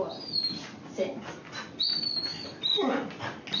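A 12-week-old puppy whining in several short, high-pitched whimpers while it holds a sit.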